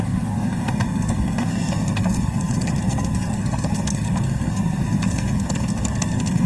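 Steady low rumble of a car idling, heard from inside the cabin, with scattered light taps of rain and hail on the car's roof and glass.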